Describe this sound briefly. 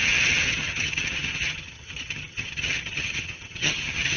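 Strong wind and rough seas rushing and breaking around a sailboat's hull, with wind buffeting the microphone in gusts.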